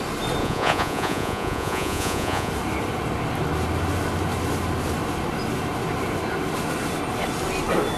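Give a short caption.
Cabin noise inside a moving MCI D4000 coach: its Detroit Diesel Series 60 engine running under a steady hiss of road and body noise.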